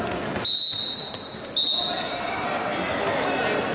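A sports whistle blown twice over the chatter of a gymnasium: a sharp, piercing blast of about a second, then a short second blast.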